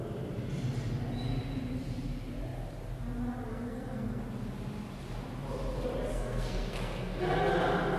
Field recording in Navab bath house. A part of my project in the sonic explorers project.
استان تهران, ایران, 10 October 2019, 15:00